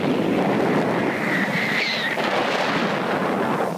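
Wind buffeting the microphone on a moving motorboat, a steady loud rush with the engine and water noise beneath it.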